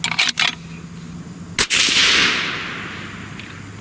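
One shot from a suppressed Savage 110 bolt-action rifle in .308 Winchester, firing a light 125-grain varmint handload, about one and a half seconds in. It is a sharp crack followed by a rushing echo that fades over about a second and a half. A few light clicks come before it.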